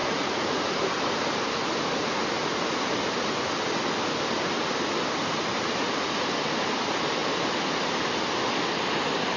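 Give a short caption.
Steady rushing of a large waterfall in heavy flow, an even hiss of falling water.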